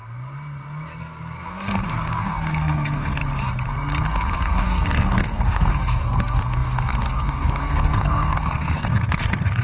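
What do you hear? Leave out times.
Honda Civic 1.3's four-cylinder engine heard from inside the cabin.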